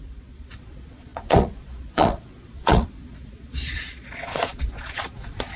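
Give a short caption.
Slime being worked by hand: quiet sticky crackling and popping.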